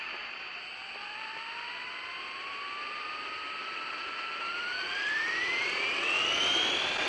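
Electric motor of an RC buggy (Arrma Typhon) whining as it drives. The pitch dips briefly about half a second in, then rises steadily as the car speeds up and levels off near the end, growing louder.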